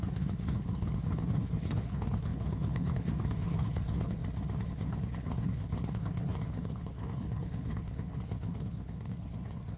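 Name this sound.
motorcycle engine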